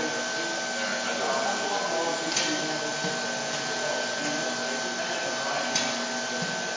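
Steady hum and high whine from a pneumatic automated book-binding machine, with sharp clicks from its air cylinders and valves; two louder clicks come a few seconds apart.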